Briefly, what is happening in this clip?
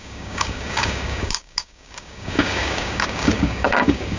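Small plastic novelty tape measure being handled: irregular clicks, taps and short scrapes of the plastic case and its parts.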